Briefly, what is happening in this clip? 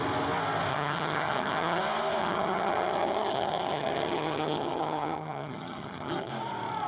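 Gasser drag cars' race engines revving at the starting line.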